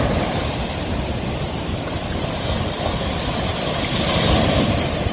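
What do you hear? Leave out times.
Small waves breaking and washing up on a sandy beach, swelling and easing gently, with wind buffeting the microphone.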